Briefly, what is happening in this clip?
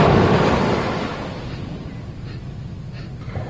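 Surf breaking and washing up the beach.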